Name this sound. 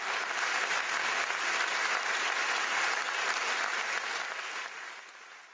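applause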